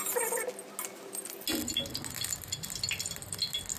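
Metal spatula clinking and scraping against a flat metal pan as oil is spread across it, a run of small sharp clicks from about two seconds in.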